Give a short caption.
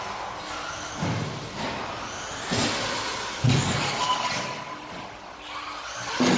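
Radio-controlled off-road buggies running around a carpet track: a fluctuating motor whine and tyre noise that rises and falls as the cars pass, with occasional sharp knocks from landings and impacts.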